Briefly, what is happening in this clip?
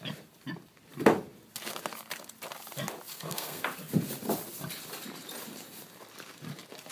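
Tamworth pigs grunting in short, low, irregular grunts.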